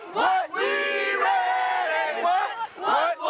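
A huddle of young football players shouting a chant together in unison, a string of loud, drawn-out group yells with brief breaks for breath.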